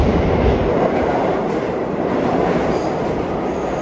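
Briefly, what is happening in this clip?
New York City subway train with R68-series cars in an underground station.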